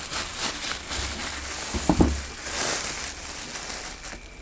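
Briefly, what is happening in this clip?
Rustling and crinkling of a black cloth helmet bag and the clear plastic wrap inside it being handled and pulled open by hand. The crackles are irregular and come thicker in spells.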